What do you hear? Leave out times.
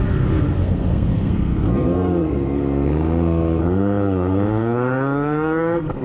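Triumph Street Triple's three-cylinder engine heard on board, revs climbing hard through several quick upshifts.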